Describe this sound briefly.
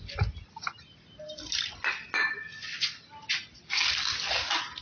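A cotton cloth rubbed in short scuffing strokes along a polished granite moulding edge, applying moulding shiner.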